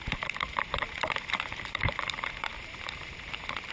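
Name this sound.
clicks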